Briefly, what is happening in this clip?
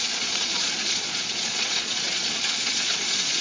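Water jet of the Singing Fountain spraying and splashing into its basin.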